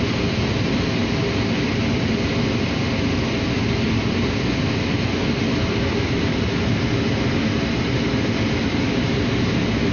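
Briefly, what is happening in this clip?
Steady loud drone of a car ferry's engines and machinery heard from the open upper deck, an even rumble with a couple of faint steady tones running through it.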